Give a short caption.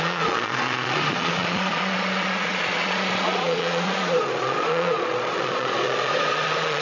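Toyota Land Cruiser 70 engine pulling under load as the truck crawls through mud.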